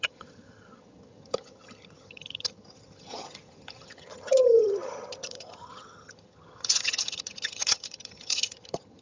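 Irregular sharp clicks and crunching scrapes, thickest in the second half. One short cry falling in pitch comes about four seconds in.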